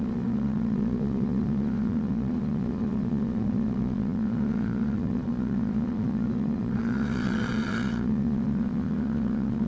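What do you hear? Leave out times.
Steady low hum over a faint rushing noise: the background hum of the room or recording setup.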